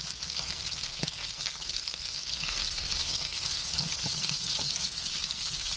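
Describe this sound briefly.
Sliced steak frying in hot clarified butter in a stainless steel pan over charcoal, a steady sizzle, with a few light clicks as tongs turn the pieces.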